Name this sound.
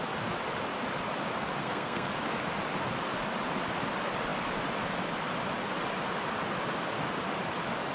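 stream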